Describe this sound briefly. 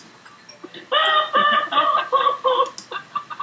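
High-pitched voice-like sounds played through a laptop speaker.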